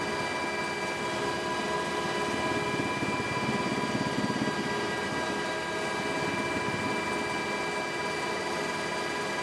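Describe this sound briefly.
Helicopter in steady flight, heard from inside the cabin: an even rushing noise with several steady whining tones on top.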